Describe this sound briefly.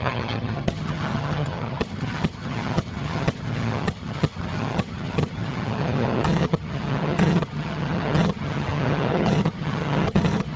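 Daytime aerial fireworks.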